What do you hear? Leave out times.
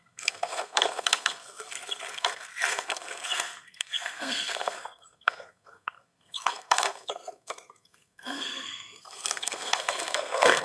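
Hands splashing and stirring in a shallow muddy puddle while plastic toy vehicles are handled, in irregular bursts with sharp clicks and knocks of plastic.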